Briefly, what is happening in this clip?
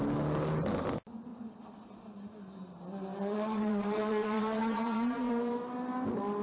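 Rally car engines accelerating hard past at close range.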